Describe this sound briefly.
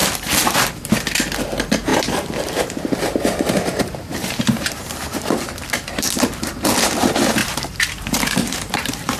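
Cardboard parcel being handled and its packing tape cut and torn open, with scattered scrapes, taps and rips.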